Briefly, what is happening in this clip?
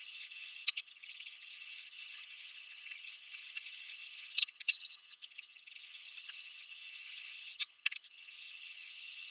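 Steel kitchen knife blade scraping on a 400-grit diamond sharpening stone: a steady gritty hiss with scattered clicks.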